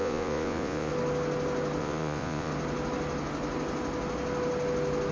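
SS8 electric locomotive standing powered up, its equipment giving a steady drone with a constant mid-pitched whine.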